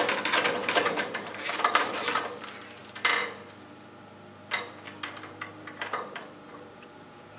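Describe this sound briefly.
Ratchet socket wrench clicking rapidly as it loosens the spark plug on a log splitter's small engine.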